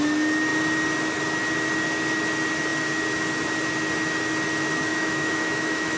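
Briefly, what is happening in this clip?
Shop vac switched on.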